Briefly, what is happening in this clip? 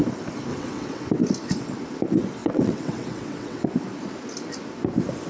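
Aerial fireworks shells bursting about two miles away.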